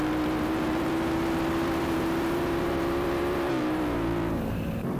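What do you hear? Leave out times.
Small motorcycle engine running under way at speed, mostly at a steady pitch.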